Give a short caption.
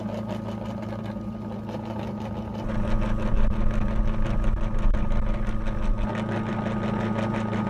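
Meat grinder running with a steady mechanical hum as soft jelly and slime are forced through its plate. The level jumps up and down abruptly several times.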